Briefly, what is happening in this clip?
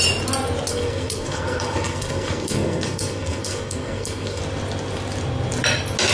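Plastic spoon stirring a thick buckwheat-flour batter in a glass bowl.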